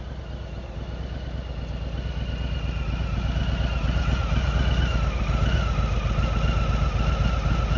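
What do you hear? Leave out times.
Harley-Davidson V-twin motorcycle engine accelerating.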